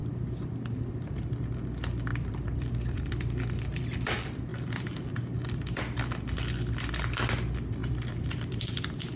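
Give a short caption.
Paper and card perfume packaging being handled and unwrapped: crinkling and rustling with several sharp snaps.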